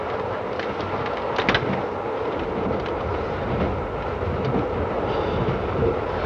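Railway carriage running steadily: an even rumbling noise of the train in motion with a few light clicks, two of them close together about one and a half seconds in.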